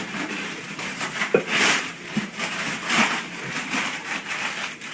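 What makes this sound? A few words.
packaging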